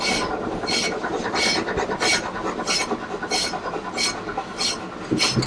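Slicker brush drawn in even strokes through a Bernese mountain dog's dry double coat, a soft rasp about every two-thirds of a second, working out the loose undercoat.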